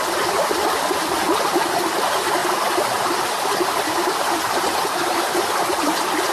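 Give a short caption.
Creek water running and trickling steadily, with a light gurgle.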